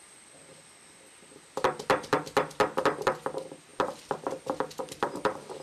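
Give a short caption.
Stone roller of a flat grinding stone crushing garlic cloves on the wet stone slab.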